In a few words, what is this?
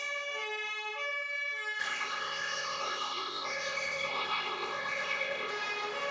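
siren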